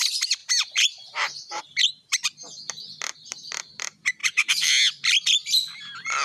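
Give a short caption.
Javan myna singing: long runs of rapid clicking chatter, harsh squawks and curving whistled notes, broken by short pauses.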